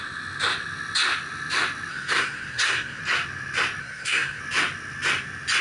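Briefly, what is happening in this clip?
Steam-locomotive exhaust chuffs from the ESU LokSound V5 sound decoder in a Roco model of DR 18 201, played through the model's small speaker as the locomotive accelerates.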